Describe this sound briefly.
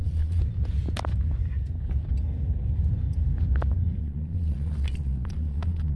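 Steady low rumble of a car driving, heard from inside the cabin, with a few light clicks scattered through it.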